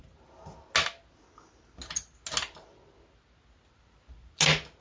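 A handful of short, sharp clicks and taps of small handheld craft tools being handled and set down on a wooden table, the loudest a little before the end.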